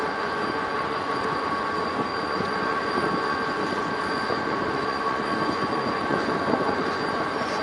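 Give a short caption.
Diesel-electric locomotive running slowly with a steady engine drone and a high steady whine.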